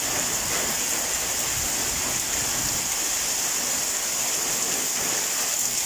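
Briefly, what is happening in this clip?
Heavy rain pouring steadily, a continuous hiss.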